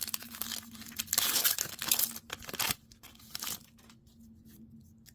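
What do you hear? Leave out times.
A foil Pokémon booster pack wrapper being torn open and crinkled.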